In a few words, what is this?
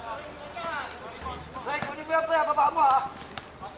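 voices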